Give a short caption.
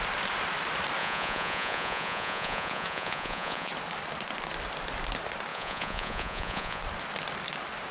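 Steak sizzling in a frying pan on a gas camping stove: a steady sizzle with frequent sharp spits and crackles of fat.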